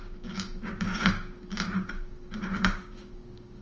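A metal pen nib scratching across sketchbook paper while a word is written in ink. It comes as a series of short, scratchy strokes, several a second.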